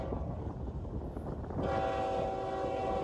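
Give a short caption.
Lead locomotive's air horn, on a Union Pacific ET44AH, sounding three chord blasts.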